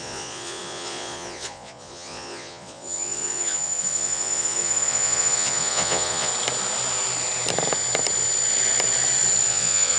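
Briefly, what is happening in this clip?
Four NTM Prop Drive 28-26A 1200kv brushless motors spinning 10x4.5 propellers on a Q450 quadcopter.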